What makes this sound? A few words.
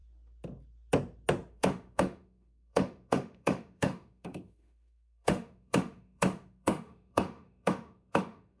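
hammer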